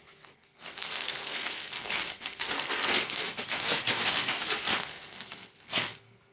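Plastic courier mailer bag crinkling and rustling as it is handled and opened, with one sharper crinkle near the end.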